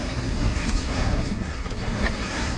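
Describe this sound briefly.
Mountain bike rolling along a dirt singletrack: a steady noise of knobby tyres on packed dirt, with frequent short clicks and knocks from the bike as it rides over bumps.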